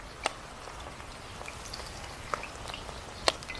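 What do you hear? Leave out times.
Beer-battered kangkong (water spinach) leaves deep-frying in hot oil in a stainless pot: a faint sizzle with scattered crackles and pops.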